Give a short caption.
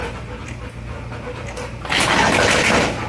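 A dog panting after rough play.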